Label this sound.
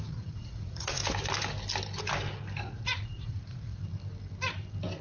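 lovebird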